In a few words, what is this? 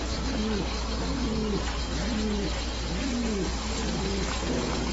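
puppies, bird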